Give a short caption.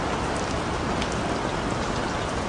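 Steady rain falling, an even hiss scattered with sharp taps of individual drops.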